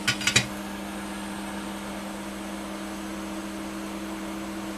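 Steady machine hum over a faint hiss, holding two even low tones, with two short sharp clicks about half a second in.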